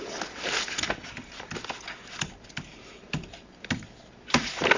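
Laptop keyboard keys tapped in short, irregular keystrokes, with a louder rustling burst near the end.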